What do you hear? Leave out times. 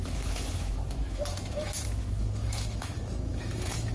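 Dry dead branches cracking and knocking as they are pulled up and dragged through undergrowth for firewood: several sharp cracks.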